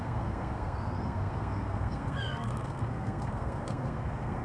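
A few short, high bird calls, rising and falling, over a steady rushing outdoor background noise.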